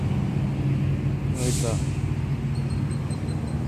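Steady low rumble of a nearby motor vehicle engine running, with a short hiss about halfway through.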